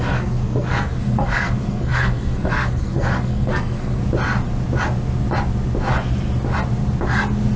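Chalk pastel scratching across black paper in quick short strokes, about two a second, each stroke often starting with a light tick as the stick touches down.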